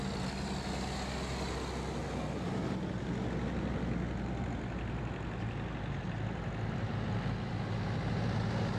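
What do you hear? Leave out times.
Tractor engines running as a line of tractors drives past one after another: a steady low engine note whose pitch shifts as each tractor goes by, with tyre and road noise.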